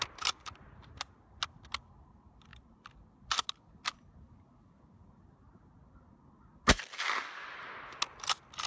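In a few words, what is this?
rifle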